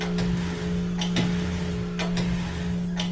Le Bourg, La Hoguette, France - La Hoguette - Église Saint-Barthélemy
La Hoguette (Calvados)
Église Saint-Barthélemy
Volée - Tutti
11 September 2020, 11:30